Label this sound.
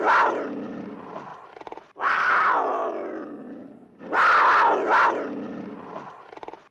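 animal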